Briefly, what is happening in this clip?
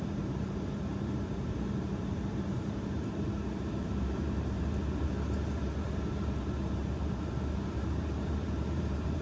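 Cabin noise of an Embraer E175 airliner in flight: a steady rush of airflow and the hum of its CF34 turbofan engines.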